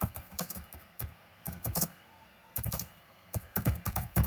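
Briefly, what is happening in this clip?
Typing on a computer keyboard: irregular runs of key clicks.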